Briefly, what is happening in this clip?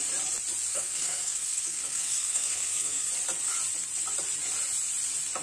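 Chopped vegetables (bitter gourd, carrot, green beans, eggplant and papaya) frying in oil in a non-stick kadai, with a steady sizzle. A spatula stirs and scrapes them against the pan in short, irregular strokes.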